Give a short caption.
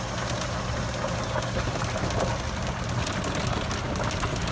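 Small open utility cart driving along gravel and dirt paths: a steady low rumble with tyre crunch and small rattles.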